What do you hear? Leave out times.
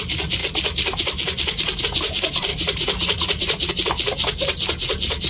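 Chickens clucking faintly, with scattered small knocks.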